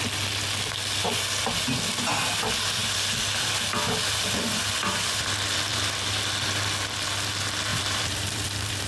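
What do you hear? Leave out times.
Onions and tomatoes sizzling in oil in a nonstick frying pan, stirred with a wooden spoon, with a steady frying hiss and a few short knocks and scrapes of the spoon against the pan.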